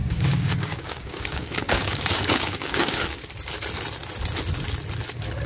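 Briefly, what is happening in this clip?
Clear plastic bags around miniature dolls crinkling in irregular rustles as they are handled.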